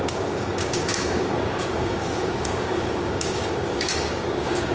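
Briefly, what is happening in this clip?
Steady roar of a glassblowing hot shop's furnace and glory-hole burners.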